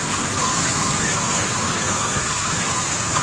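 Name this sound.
siren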